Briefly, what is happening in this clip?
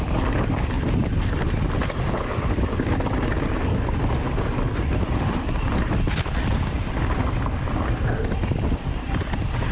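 Steady rushing wind on the microphone of a mountain bike rolling down a leaf-covered dirt trail, mixed with tyre and trail noise.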